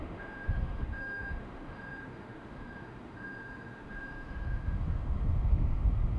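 Cessna Citation Latitude business jet's turbofan engines running as it rolls along the runway. A low rumble grows louder from about four seconds in, with a thin steady whine over it for the first five seconds.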